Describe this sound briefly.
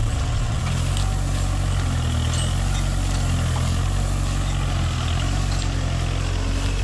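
Kubota MU4501 tractor's four-cylinder diesel engine running steadily under load while pulling a cultivator, a low even drone.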